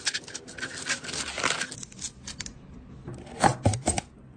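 Thin protective plastic film being peeled off acrylic panels: a crackling, rasping peel, followed by a few sharper clicks near the end.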